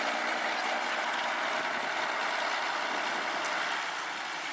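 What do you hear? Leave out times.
Sugar cane train running.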